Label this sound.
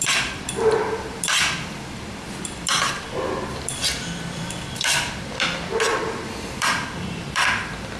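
spoon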